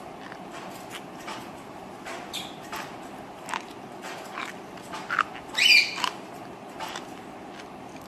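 Close-up mouth sounds of a person eating sea grapes: small wet clicks, lip smacks and slurps as the bead-like strands are sucked in and chewed, with one louder, higher-pitched slurp about five and a half seconds in.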